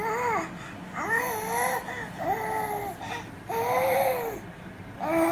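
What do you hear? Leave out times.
A four-month-old baby cooing.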